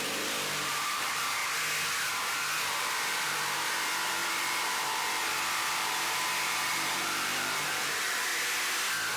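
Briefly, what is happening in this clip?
Corded jigsaw cutting a shape out of a plywood sheet, its motor and blade running steadily without a break.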